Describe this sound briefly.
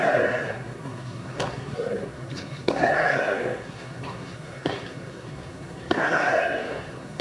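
Tennis rally on a clay court.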